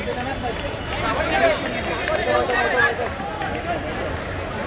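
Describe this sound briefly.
Voices and chatter of players and onlookers around a cricket ground.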